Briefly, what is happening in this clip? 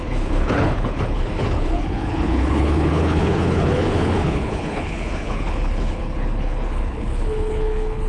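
Garbage truck running.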